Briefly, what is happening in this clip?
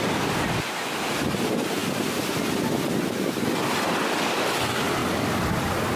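Ocean surf breaking on a sandy beach and washing up the shore.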